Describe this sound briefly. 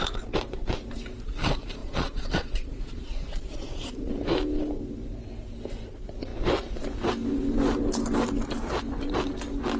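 Close-miked chewing and crunching of icy chunks coated in green powder, full of crisp crackles, with a metal spoon now and then scraping the plastic bowl.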